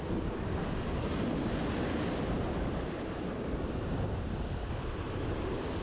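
Ocean surf breaking and washing over the rocks of a jetty, with strong wind buffeting the microphone.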